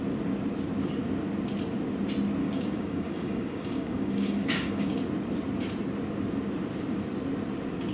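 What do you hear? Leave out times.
Steady rain in a thunderstorm.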